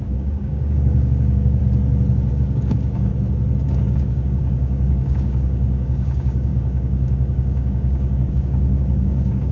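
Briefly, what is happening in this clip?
Truck engine running under way, a steady low drone.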